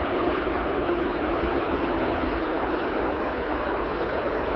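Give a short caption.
The four turbofan engines of an AirBridgeCargo Boeing 747-8F running at high power on the runway, a loud steady jet roar.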